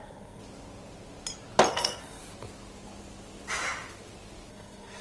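Spoon and porcelain dishes clinking: a light clink about one and a half seconds in, then a louder cluster of clinks and clatter just after. A short rush of noise follows near four seconds in.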